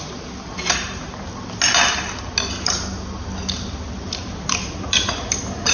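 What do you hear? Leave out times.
Metal spoons clinking and scraping against ceramic plates and bowls: many sharp, irregular clinks as food is served.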